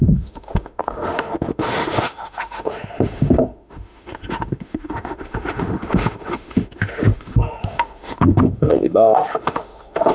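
Unboxing handling noise from a sealed trading-card hobby box: plastic wrapping crinkles and the cardboard box rubs as the box is opened. The wrapped packs come out and are stacked, with a few sharp knocks as they are set down.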